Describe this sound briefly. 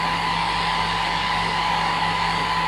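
Handheld hair dryer running steadily while blowing warm air on a wet kitten's fur, a constant rush of air with a steady whine in it.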